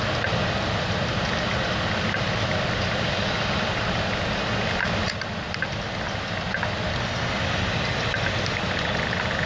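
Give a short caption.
Challenger MT775E tractor working steadily while pulling a 10-furrow reversible plough. Frequent sharp clicks run over the engine sound.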